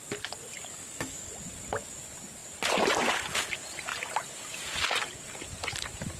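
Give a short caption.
Shallow pond water splashing and sloshing in irregular bursts as a person wades and lowers things into it.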